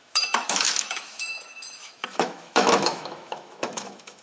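Metal clinking and clattering as a Scania DC12 piston and connecting rod are handled and worked with a tool, in several bunches of sharp knocks, one with a short ringing tone about one and a half seconds in.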